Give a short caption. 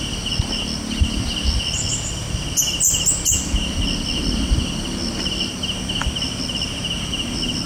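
Steady chorus of insects, cricket-like, a fast pulsing trill at one high pitch.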